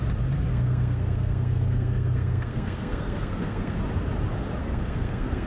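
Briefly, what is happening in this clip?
Street and promenade ambience during a walk beside a road: a steady low rumble of traffic and wind on the microphone, with passersby's voices.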